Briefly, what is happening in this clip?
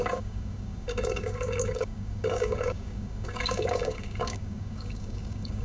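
A man urinating into a porcelain wall urinal, the stream splashing into the bowl.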